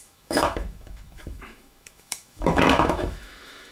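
Handling noises from a black folding knife, a liner lock converted to non-locking, as it is opened and closed by hand. There is a sharp click at the start and another a little after two seconds, with rubbing and scraping between them; the loudest comes about three seconds in.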